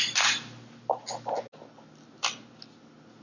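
Small plastic lab-kit pieces handled on a stone countertop: a few sharp plastic clicks and knocks, the two loudest close together near the start, a quick cluster around a second and a half, and a last click near three seconds. A plastic magnifying glass is set down and test tubes are capped with snap-on plastic tops.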